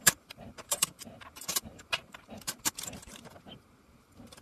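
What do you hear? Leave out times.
Scattered small clicks and light metallic rattles from an Aiwa AD-3150 cassette deck's transport mechanism as its parts are handled and worked on by hand, with a short cluster of louder knocks late on.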